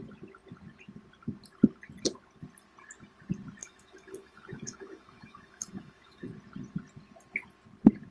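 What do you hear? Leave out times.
Close-up eating sounds of people chewing fried snacks: irregular wet mouth noises and small ticks, with a few sharp clicks scattered through.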